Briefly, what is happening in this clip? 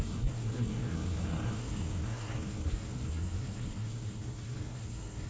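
Shallow pond water splashing and sloshing as hands and legs work in it along a muddy bank, over a steady low rumble.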